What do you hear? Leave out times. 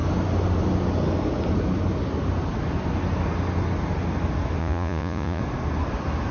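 Steady low rumble of street traffic noise.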